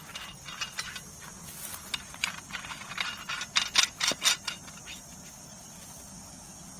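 Metal clicks and rattles from the aluminium handle of a folding camping shovel as the compass end cap is worked open. The irregular clicks come thickest about three and a half seconds in and die away after about five.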